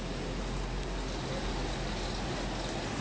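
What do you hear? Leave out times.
Classic American cars' engines running at low speed as they drive slowly past one after another, a steady low rumble that shifts a little as each car comes by, over a steady hiss.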